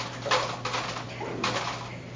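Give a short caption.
Vanilla wafers poured from a cardboard box into a metal bowl, clattering in four or five short rattles.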